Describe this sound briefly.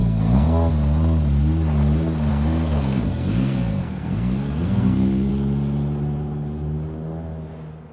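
Hyundai i20 Coupe WRC rally car's turbocharged four-cylinder engine running.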